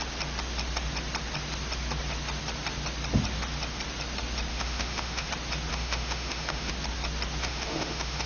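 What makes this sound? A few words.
watch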